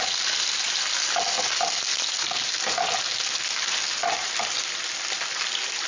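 Sardine fillets frying in hot oil in a pan: a steady sizzle, with a few short clinks as metal tongs turn the fish.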